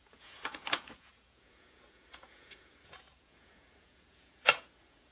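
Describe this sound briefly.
Scattered light clicks and taps from handling a wooden shuttle and tools on a rigid heddle loom, with soft rustles of warp threads and yarn.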